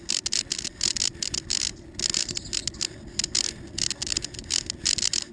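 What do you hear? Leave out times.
Bicycle rolling along a paved trail: a steady rumble of tyres and wind.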